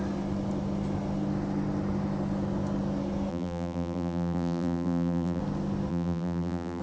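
Steady low electrical hum and running noise inside a Transperth A-series electric multiple unit train (Walkers Limited EMU) as it rolls slowly into a station.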